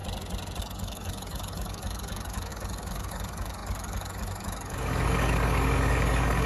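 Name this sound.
threshing machine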